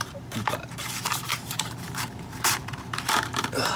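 Small thin-card toy box being pried open by hand: irregular crackles and snaps as the flaps bend and tear, the loudest about three seconds in.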